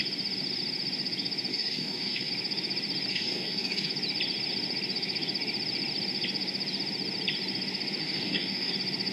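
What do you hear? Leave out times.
A steady high-pitched insect trill carries on throughout.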